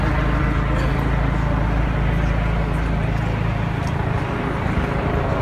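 Steady low drone of a helicopter, with indistinct voices mixed in.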